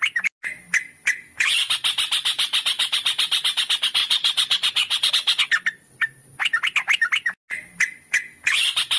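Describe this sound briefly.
Yellow-vented bulbul (trucukan) singing.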